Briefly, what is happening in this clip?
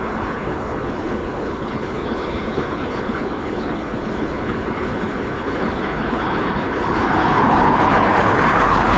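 BR Standard Class 9F steam locomotive 92214 hauling a passenger train past.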